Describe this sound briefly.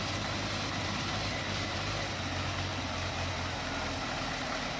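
Caterpillar 1693TA turbocharged inline-six diesel engine running on a stand.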